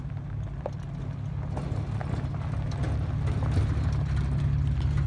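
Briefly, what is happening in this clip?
A convoy of Jeep Wranglers rolling slowly past one after another on a gravel trail: engines running low and steady with tyres crunching over the gravel.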